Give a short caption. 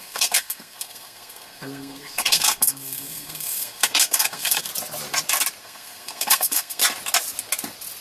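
Hard plastic clicks and clatter of alcohol markers being handled: caps pulled off and snapped back on and pens set down against the others on the cutting mat, in irregular bursts.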